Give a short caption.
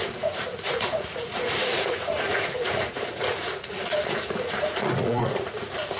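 Cardboard pieces and a plastic bag being handled during packing: scattered scrapes, taps and rustles.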